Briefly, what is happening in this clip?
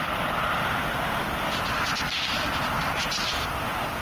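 Steady wind noise on the microphone.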